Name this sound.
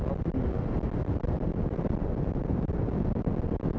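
motorcycle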